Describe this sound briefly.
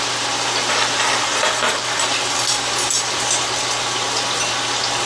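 Chicken breasts frying in coconut oil in a pan, a steady sizzle.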